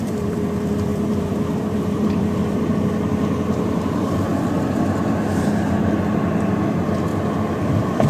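Golf cart driving along a paved cart path: a steady hum with road and rattle noise, and a small knock about seven and a half seconds in.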